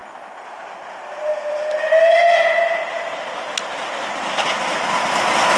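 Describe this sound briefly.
Merchant Navy class Pacific steam locomotive 35028 Clan Line approaching at speed.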